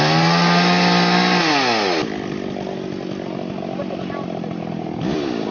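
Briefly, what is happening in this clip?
Two-stroke chainsaw cutting into a log, held at high revs for long stretches with a few short dips in speed.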